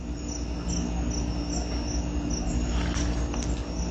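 Cricket chirping faintly and regularly, about two short high chirps a second, over a faint low hum, with a couple of faint clicks.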